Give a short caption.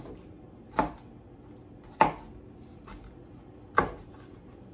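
Kitchen knife chopping bell peppers on a plastic cutting board.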